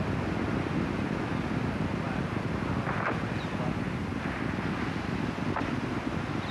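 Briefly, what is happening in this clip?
Steady low rumble of Space Shuttle Columbia's solid rocket boosters and main engines heard from the ground, fading slowly as the shuttle climbs away, with a few faint clicks.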